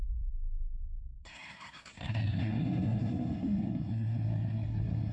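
A low rumble fading out, then, after an abrupt change about a second in, a vehicle engine running steadily.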